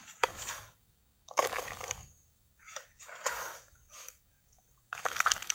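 Moist soil being scooped and sprinkled by hand over seeds in a plastic seedling tray: a gritty crunching rustle in several short bursts about a second apart.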